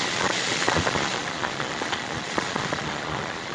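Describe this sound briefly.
Strong wind buffeting the microphone, with a large fabric sheet flapping and snapping in the gusts.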